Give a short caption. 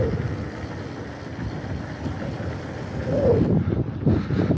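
Wind buffeting the microphone of a mountain bike rolling fast downhill, with tyre and frame rattle.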